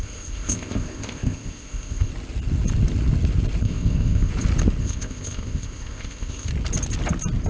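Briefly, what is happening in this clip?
Mountain bike riding downhill on rocky dirt singletrack: tyres running over the rough ground with a steady low rumble, and many quick knocks and rattles from the bike and chain.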